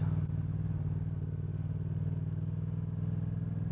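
Yamaha FZ-07's parallel-twin engine running at a steady low speed while the motorcycle is ridden, with little change in pitch.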